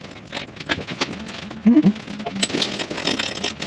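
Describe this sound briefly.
Crinkly fabric rustling and crumpling close to the microphone, with scattered clicks and light knocks as someone moves about on an aluminium boat deck.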